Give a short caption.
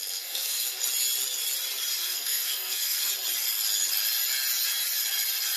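Electric angle grinder with an abrasive disc grinding rust off a steel axe head.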